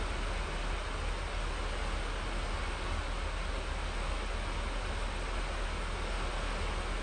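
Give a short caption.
Steady in-flight noise inside an Airbus A320: a constant rush of air with a deep rumble underneath, unchanging throughout.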